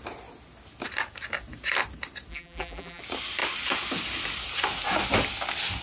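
A cat faintly chewing and crunching a treat, in short irregular crunches starting about a second in.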